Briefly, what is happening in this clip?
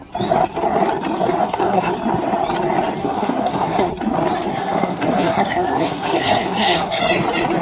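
A buffalo being milked by hand.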